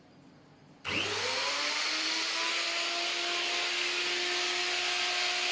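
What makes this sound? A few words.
router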